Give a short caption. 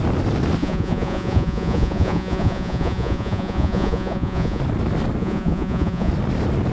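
Steady wind noise buffeting the microphone of a car-mounted camera as the car drives, with low rumble of tyres and traffic under it.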